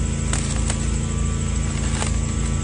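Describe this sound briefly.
Plastic cling wrap crackling in short bursts as it is pulled and cut off a foam-filled target, over a steady low background hum.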